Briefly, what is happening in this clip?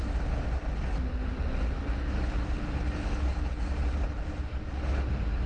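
Snowmobile engine running steadily while riding a trail.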